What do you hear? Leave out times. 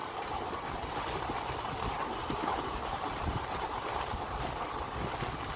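Passenger train running, heard from on board a coach.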